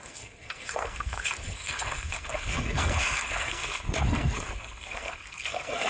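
Splashing and sloshing of shallow water as a person wades through it and flings water from a metal pot, building up from about a second in. A single sharp knock a little before four seconds in is the loudest sound.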